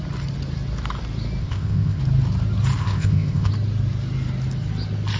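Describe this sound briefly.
Fingers mixing raw rice, lentils, spices and chopped vegetables in a small clay pot, giving soft scattered crunches and clicks.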